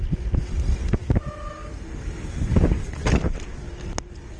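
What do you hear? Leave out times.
Downhill mountain bike rattling over rough ground: a run of irregular knocks and clicks over a low rumble.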